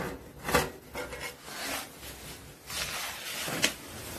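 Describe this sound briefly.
Steel cooktop lid of a Duil Stove TXT-MiniQueen wood stove being set back over the fire hole with a metal lid lifter: several light metallic clinks and scrapes.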